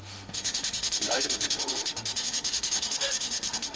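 Permanent marker rubbing on cardboard in rapid, even strokes while letters are filled in.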